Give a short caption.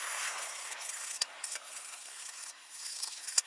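Steel wool scrubbing over a dimple-hammered aluminium sheet, a scratchy rasping hiss, rubbing black spray paint off the raised dimples so the black stays only in the hollows.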